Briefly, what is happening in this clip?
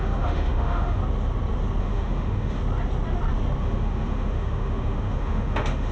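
City bus in motion, heard from inside the passenger cabin: a steady deep engine and road rumble.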